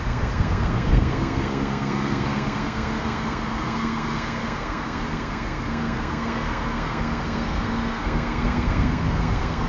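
Two Class 168 diesel multiple units rolling slowly into the station side by side, their underfloor diesel engines running with a steady hum over a low rumble.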